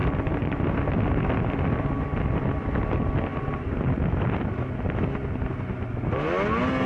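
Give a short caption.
Snowmobile engine running under way.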